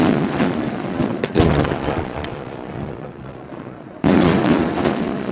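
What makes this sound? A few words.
fireworks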